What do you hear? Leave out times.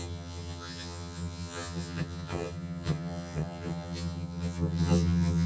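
A plastic pet carrier being handled.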